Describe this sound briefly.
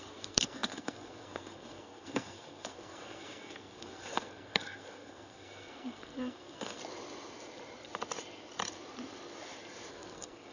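Knife and hands working inside a roe deer carcass during field dressing (gralloching): irregular wet crunches and clicks of cutting and pulling, over a faint outdoor background.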